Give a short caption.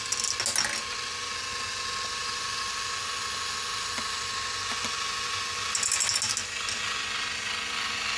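K'nex ball machine running.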